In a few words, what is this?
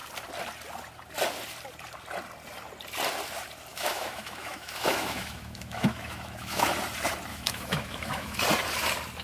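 water splash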